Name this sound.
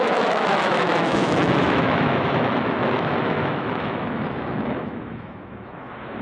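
jet engine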